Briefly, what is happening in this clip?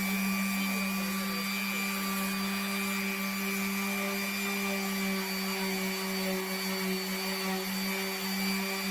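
Electric random orbital sander running steadily with its pad flat on a cured resin tabletop. It makes a constant hum that holds one pitch throughout, with a light scratchy hiss from the sanding.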